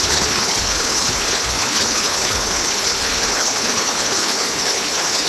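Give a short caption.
Steady outdoor ambience of rushing stream water, with a constant high-pitched cicada drone over it.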